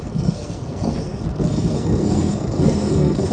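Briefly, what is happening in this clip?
Wind and water rushing along the hull of a heeling racing keelboat under sail, growing louder.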